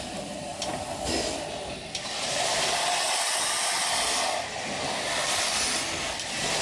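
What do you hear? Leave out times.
Steam locomotive no. 5819, an SBB Eb 3/5 tank engine, moving slowly with steam blowing from its cylinder drain cocks.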